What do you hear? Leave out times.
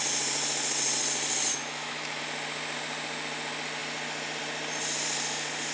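Work Sharp Knife & Tool Sharpener with its blade grinding attachment running steadily on a coarse belt.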